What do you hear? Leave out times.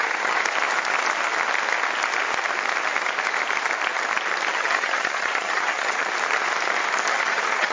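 A large seated audience applauding: dense, steady clapping that holds at one level without a break.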